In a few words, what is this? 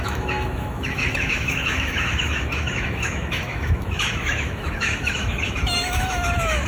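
birds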